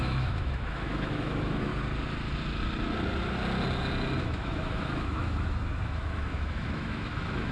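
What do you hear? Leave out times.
Motorcycle engine running steadily as the bike is ridden along.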